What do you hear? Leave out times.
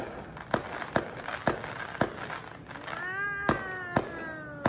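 A fireworks display: aerial shells bursting in a dozen or more sharp bangs at uneven intervals.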